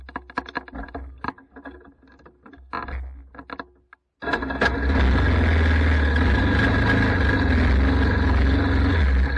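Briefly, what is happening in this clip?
Yamaha ATV's single-cylinder four-stroke engine running loud and steady as the quad rides along the trail.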